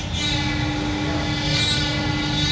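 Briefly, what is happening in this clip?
CNC wood router running.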